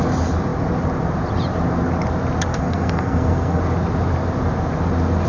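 A steady low engine drone, as of a motor idling, with a few faint ticks about two and a half seconds in.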